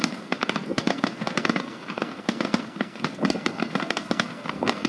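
Aerial fireworks display with several shells bursting at once: a dense, continuous run of sharp cracks and pops, many to the second, over a low rumble.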